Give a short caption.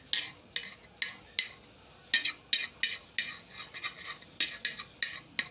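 Metal spoon tapping and scraping against a plate while pressing a mound of fried rice into shape: a quick, irregular series of clinks and scrapes.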